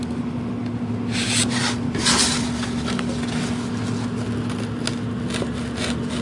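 Utility-knife razor blade sawing through thick foam: a rough, squeaky rasp. Two louder strokes come between about a half and two and a half seconds in, then fainter scraping with a few small clicks.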